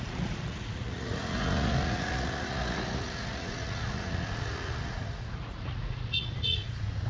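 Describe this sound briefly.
Small motor scooter running while ridden along a road, its engine hum mixed with wind and road noise on the camera's microphone. Other scooters and traffic pass by.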